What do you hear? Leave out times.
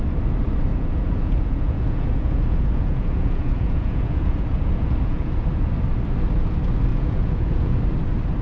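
Steady engine and tyre rumble heard inside the cab of a Fiat Ducato camper van cruising on a motorway, with a few faint clicks.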